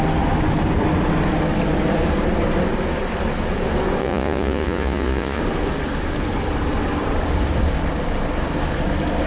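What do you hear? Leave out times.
A motor vehicle's engine running nearby.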